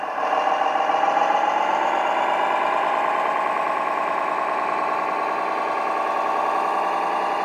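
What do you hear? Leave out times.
Remote-control 6x6 military truck's engine sound running steadily as it hauls a lowboy trailer loaded with another truck.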